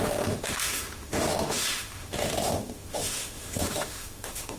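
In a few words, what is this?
scissors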